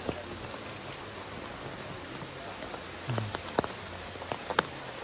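Steady rain falling, with a few sharp drips close by.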